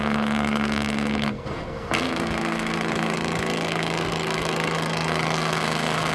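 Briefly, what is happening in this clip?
Straight-piped 12.7 L Detroit Series 60 inline-six diesel with its Jake brake (engine compression brake) on, a loud, steady, even-pitched exhaust bark.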